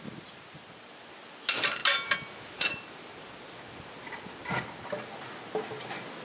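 A steel breaker bar and its pipe cheater bar clanging as a seized bolt on the front wheel hub breaks free: a burst of loud, ringing metal clanks about two seconds in and another just before three seconds, then a few lighter clinks.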